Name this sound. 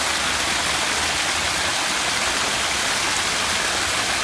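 stream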